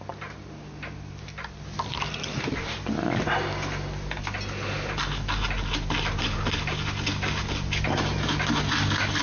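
Small bristle brush scrubbing the oven-cleaner-softened paint on the sheet-metal parts of a model steam engine, lifting the paint. A scratchy scrubbing that starts about one and a half seconds in and grows busier.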